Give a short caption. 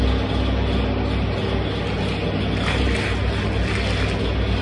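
Black Converse high-top sneakers treading on crushed orange pulp on a tile floor.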